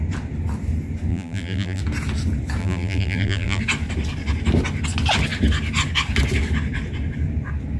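Cockapoo puppies panting and scuffling as they tug and drag a towel across a hardwood floor, with many small clicks. The sound is busiest in the middle, with a brief squeak a little past halfway.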